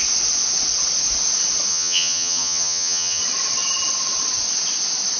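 A steady, high-pitched insect chorus of crickets or cicadas, with a few short faint bird chirps and a thin held whistle-like note about halfway through, over the low rush of a flowing creek.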